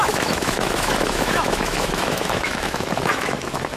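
A group of people running on a dirt path through brush: a rapid jumble of footsteps with rustling, and a man's brief shout of "快" ("hurry") at the very start.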